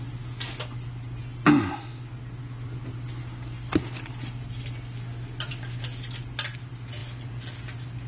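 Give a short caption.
Handling noise of a bare phone screen and logic board: a few sharp clicks and knocks of fingers and cloth on the glass.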